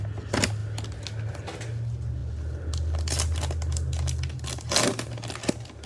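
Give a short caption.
Plastic wrapper of a football trading-card cello pack being torn open and crinkled by gloved hands, in irregular bursts of crackling. A faint low hum runs underneath for most of it.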